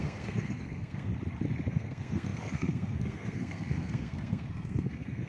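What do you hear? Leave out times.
Wind noise buffeting the microphone, over small waves lapping at a pebble shore.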